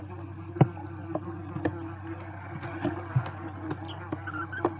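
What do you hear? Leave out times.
A steady low buzz runs under frequent short sharp clicks and scratches as barn owl chicks shuffle and step about on the debris of their tree-hollow nest.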